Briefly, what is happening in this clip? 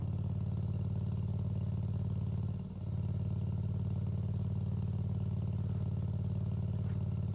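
Garden tractor engine running steadily at a constant speed.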